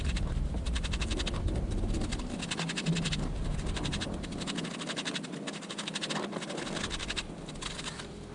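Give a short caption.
Small trowel scraping and stirring wet cement mortar in a plastic tub, in repeated scratchy strokes.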